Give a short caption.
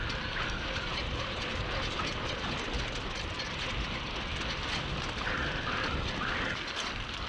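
Mountain bike riding along a trail: wind rumbling on the microphone over the rolling tyres, with sharp knocks and rattles from bumps.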